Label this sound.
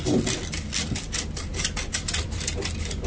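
scissors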